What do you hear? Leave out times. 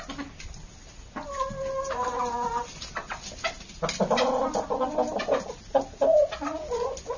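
Chickens clucking as they feed, in several bursts of short calls with pauses between them.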